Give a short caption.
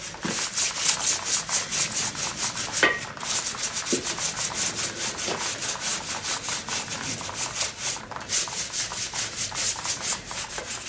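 Stiff yellow nylon bristle brush scrubbed by hand back and forth over a wet, degreaser-soaked cast-iron small-block 350 engine block, in a quick run of scratchy strokes with a few brief pauses.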